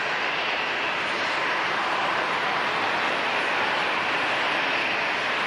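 Airliner engines running, a steady, even rushing noise with no sudden changes.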